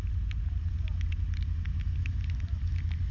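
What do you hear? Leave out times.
Rapid crackling of raindrops hitting the camera over a loud, low, steady rumble.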